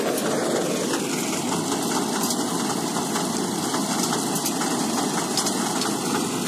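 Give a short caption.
Combine harvester running.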